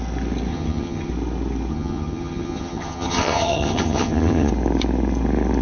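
Domestic cats purring softly and steadily close to the microphone, with a small rustle about three and a half seconds in and a light tick about five seconds in.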